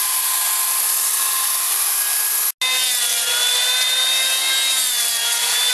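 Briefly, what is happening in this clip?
Three power tools in turn on wood. First an electric chainsaw runs steadily.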